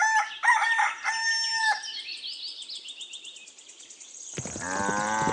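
A rooster crowing once, a cock-a-doodle-doo ending on a long held note, followed by small birds chirping. About a second before the end, a lower, drawn-out animal call starts.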